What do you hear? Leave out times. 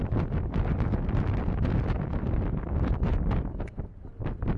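Wind buffeting the microphone over the running of a safari vehicle on a game drive.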